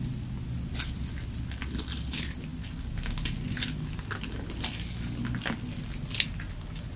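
Fluffy slime with foam beads being kneaded and squeezed by hand: faint, irregular sticky crackles and squishes.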